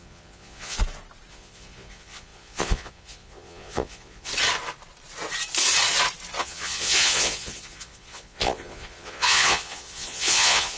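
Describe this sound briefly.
Gloved hands scraping and scooping loose dirt and stones from a rocky cave floor, with stones clinking together.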